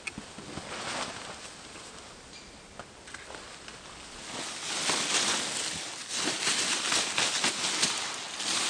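A nylon tarp rustling and crinkling as it is pulled down and bunched up by hand. It is sparse at first, then denser and louder from about three and a half seconds in.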